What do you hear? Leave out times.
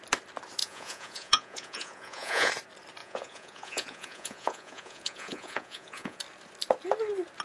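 Irregular light taps and clicks of a baby hitting a small spoon and her hands on a tabletop, mixed with the small sounds of a bowl being handled.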